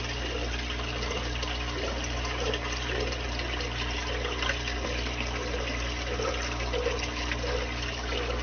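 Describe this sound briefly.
Aquarium water running steadily, a continuous bubbling trickle over a low hum.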